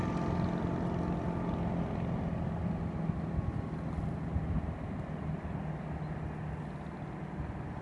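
Volga hydrofoil motorboat's engine running at speed, its steady drone fading gradually as the boat pulls away into the distance.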